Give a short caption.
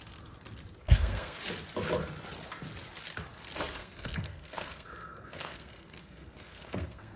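Household handling noises: a string of clicks, knocks and rustles.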